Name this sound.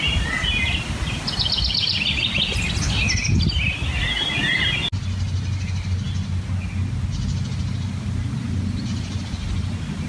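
bird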